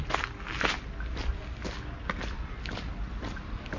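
Footsteps of a person walking on damp asphalt, about two steps a second, over a low steady rumble.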